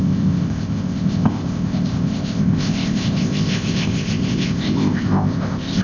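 Fingertips rubbing quickly back and forth across a painted wooden door frame: a faint run of rapid scratchy strokes that starts about two and a half seconds in and stops shortly before the end, over a steady low hum.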